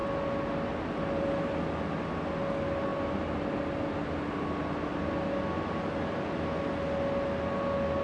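Steady hiss and low hum of machinery in a large, empty train-station hall, with a faint higher hum that fades in and out every second or two.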